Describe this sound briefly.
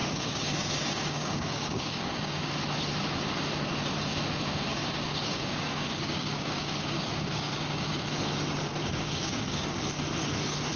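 Jet engines of a four-engined airliner (Airbus A340 type) running steadily on the runway, a constant whine over a broad rush.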